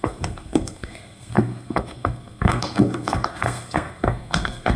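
Silicone pop-it fidget toy's bubbles popping as small toy figures are pressed and bounced onto them: a quick irregular series of soft pops and taps, about three a second.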